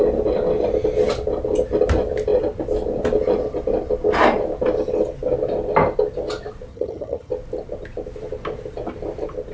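Small scattered clicks and knocks over a steady low hum, with two louder knocks about four and five and a half seconds in.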